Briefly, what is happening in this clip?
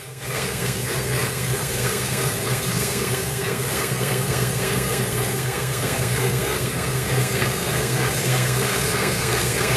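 Oxy-fuel gas torch flame hissing steadily as it works on a steel pipe, throwing sparks.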